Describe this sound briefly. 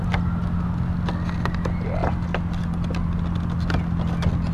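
Scattered light clicks and knocks of plastic camera packaging being handled and pulled out of its box, over a steady low hum.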